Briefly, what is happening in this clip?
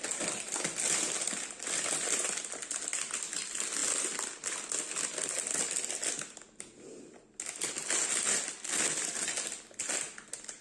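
Clear plastic bags of LEGO Duplo bricks crinkling as they are handled and cut open with scissors, with hard plastic bricks clacking as they spill onto the table.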